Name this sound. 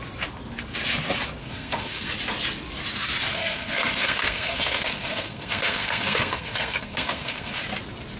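rooster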